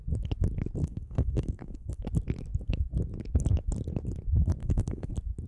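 Close-miked mouth sounds: a dense run of small wet lip and mouth clicks and smacks, made with the lips pressed against a pair of pencil condenser microphones. Heavy muffled low thumps come from the mics pressing and rubbing on the lips.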